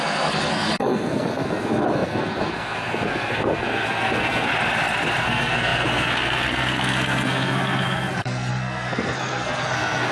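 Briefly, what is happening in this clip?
Scania V8 truck engines running as trucks drive past one after another.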